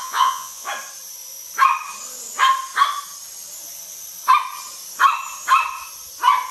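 A small dog barking at a toy quadcopter drone: about ten short, sharp barks, often in quick pairs. Under them runs the steady high whine of the drone's spinning propellers.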